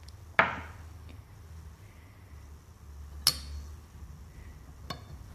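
Small neodymium magnets clicking onto the steel outer ring of a ceiling fan motor: three sharp metallic snaps, the first about half a second in and the loudest with a short ring after it, over a steady low hum.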